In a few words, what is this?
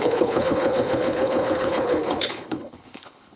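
sewing machine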